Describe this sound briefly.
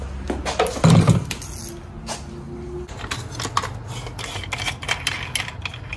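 Metal tools being rummaged through and handled: scattered clinks, clatters and knocks of tools in a steel tool-chest drawer and of an angle grinder being handled.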